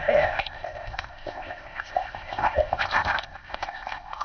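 Water gurgling and sloshing around a submerged action camera, with sharp splashes about three seconds in and again near the end as the camera reaches the surface.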